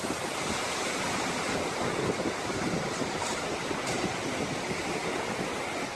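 Steady rushing noise at a constant level, with no single sound standing out.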